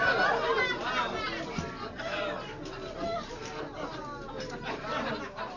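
Voices talking and chattering on a live comedy-club recording, fading out near the end.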